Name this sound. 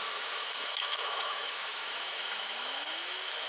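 belt sander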